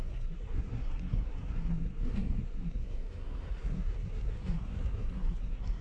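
Wind rumbling on the microphone of a moving mountain bike rider, with scattered small clicks and rattles.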